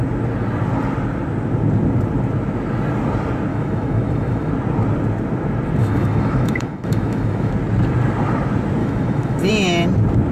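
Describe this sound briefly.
Road noise inside a moving car's cabin: a steady low rumble.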